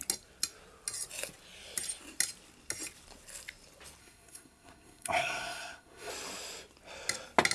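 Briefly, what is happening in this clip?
Eating sounds: metal forks clinking and scraping on ceramic plates, with tortilla chips crunching and chewing, in irregular clicks and short bursts.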